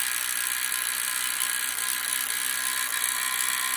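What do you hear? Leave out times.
Milwaukee 2453-20 M12 Fuel brushless impact driver hammering at full power in four long runs.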